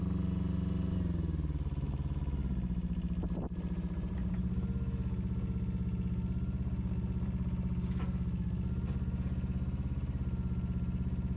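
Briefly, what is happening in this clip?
Small Yanmar diesel engine of a Daewoo Solar 010 mini excavator running steadily while the machine is driven.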